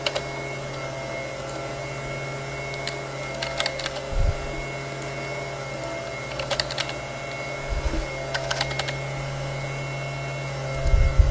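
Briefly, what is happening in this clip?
Sparse typing on a computer keyboard, separate keystroke clicks here and there, over a steady low hum. A few low thumps come in.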